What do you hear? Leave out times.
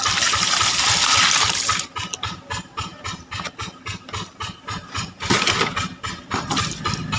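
Irrigation water trickling and running along the furrows of a vegetable bed, coming and going in soft stretches.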